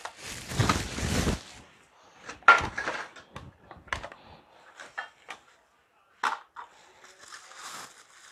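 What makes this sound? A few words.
plastic packaging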